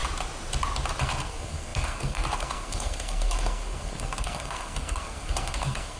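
Computer keyboard being typed on: a faint, irregular run of key clicks as a command is entered.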